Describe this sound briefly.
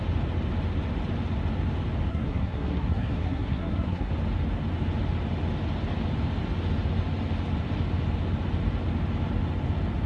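Car driving at highway speed, heard from inside the cabin: steady road and engine noise.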